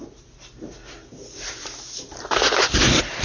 Sound effects > Animals
ANMLDog Dog Whimpering, Sneeze at End Nicholas Judy DC01
A dog whimpering, followed by a sneeze at the end. Performed by Jasper, the Judy family's dog.